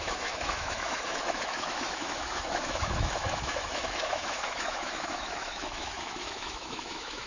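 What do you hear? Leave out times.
Water gushing out of a motor-fed irrigation pipe onto grass and running off into field channels: a steady rush of splashing, flowing water.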